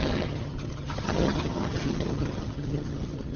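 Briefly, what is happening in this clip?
Snowboard edges scraping and carving across packed snow in uneven surges, with wind buffeting the microphone as a constant low rumble.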